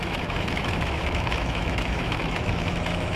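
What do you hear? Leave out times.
Steady road and tyre noise inside a car cruising at motorway speed on a wet road, with a dense crackle of small ticks over it.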